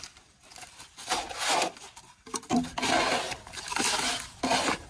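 Thin black plastic nursery pots handled and pulled from a stack, then a cut-off plastic bottle scooping soil and pouring it into a pot: plastic rustling and gritty scraping in several short bursts.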